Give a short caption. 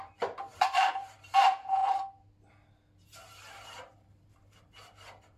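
Steel rod scraping in and out of a steam boiler's small fire tubes, rodding out soot toward the smoke box, in a run of rasping strokes.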